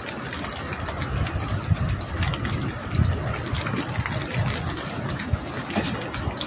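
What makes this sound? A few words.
wind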